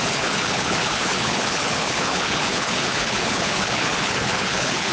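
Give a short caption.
Waterfall pouring over rock ledges into a pool: a steady rush of water with no breaks.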